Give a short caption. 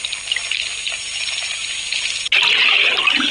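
Underwater water sound, a crackling, trickling haze with many small ticks.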